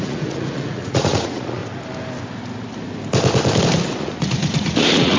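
Off-screen gunfire in a war-film soundtrack: a single sharp shot about a second in, then rapid bursts of machine-gun fire from about three seconds in, each trailing off in an echo.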